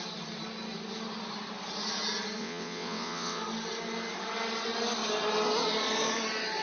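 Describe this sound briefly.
Several racing kart engines running at once, overlapping, their pitch rising and falling as the karts accelerate and lift off around the track.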